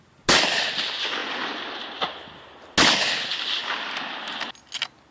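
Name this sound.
rifle shot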